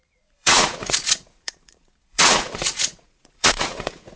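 Three rapid 12-gauge shotgun shots from a Mossberg 590 Shockwave pump-action, about a second and a half apart, each a very loud blast followed by quick echoes. The gun is loaded with Aguila Minishell short shells.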